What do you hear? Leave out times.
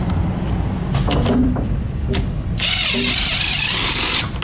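Forklift engine running with a steady hum while its lift works.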